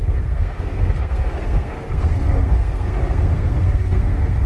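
Pipistrel Alpha Electro's water-cooled electric motor and propeller running at about 28 kW, a little above cruise power and around 1800 RPM, heard from inside the cabin: a steady, deep drone with a hiss above it.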